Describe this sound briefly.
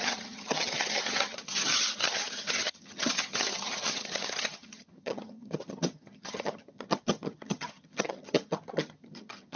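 Paper and disposable plastic gloves crinkling as gloved hands fold and tuck white paper sheets around meat in plastic storage boxes. The crinkling comes in bursts with short pauses and many small sharp crackles.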